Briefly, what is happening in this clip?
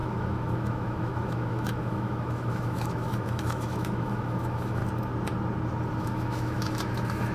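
Hands handling small items close to the microphone.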